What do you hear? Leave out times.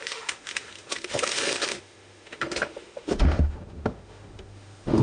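Rustling of a plastic shopping bag and handling noise, with a string of irregular clicks and knocks.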